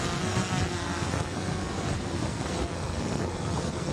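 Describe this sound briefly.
Gaui 330X quadcopter's brushless electric motors and propellers in flight, heard from the camera carried on the craft.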